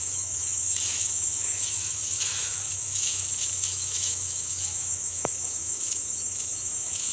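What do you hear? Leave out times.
A steady, high-pitched insect chorus, with occasional light rustles and clicks from hands working a mesh bag on dry grass.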